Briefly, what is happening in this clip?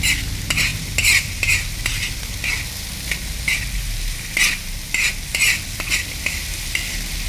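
Chopped long beans, potatoes and dried anchovies sizzling in a large wok while a metal spatula stirs them.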